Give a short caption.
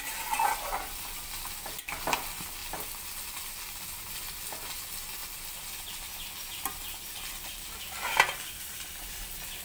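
Chicken curry sizzling steadily in a steel pot. A spoon scrapes and clacks against the pot at irregular moments as the dish is stirred.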